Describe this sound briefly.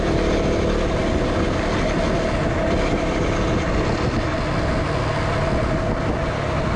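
A motorcycle on the move: steady engine and road noise throughout.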